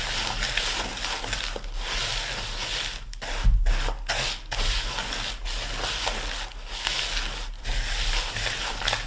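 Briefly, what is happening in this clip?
A spatula stirring and scraping a crumbly mix of chopped pecans, graham cracker crumbs and brown sugar around a large bowl. It is a dry, gritty rustle in uneven strokes, as the dry ingredients are worked together and the brown sugar is broken up.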